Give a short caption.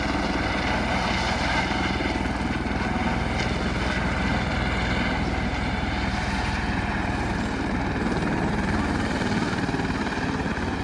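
Helicopter descending to land, its rotor and engine running without a break.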